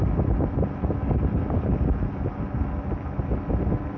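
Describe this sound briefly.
Electric bicycle's motor whining at a steady pitch while riding.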